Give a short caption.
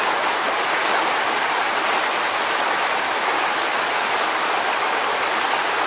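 Waterfall: water pouring and splashing in a steady, even rush, with more hiss than low rumble.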